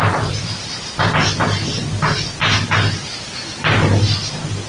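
Chalk writing on a blackboard: short tapping and scratching strokes in four clusters with brief pauses between them, as a word at a time is written.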